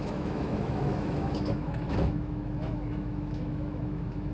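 Sliding doors of an Alstom Metropolitan C830C metro train shutting with a single thud about two seconds in, over the steady hum of the train standing at the platform.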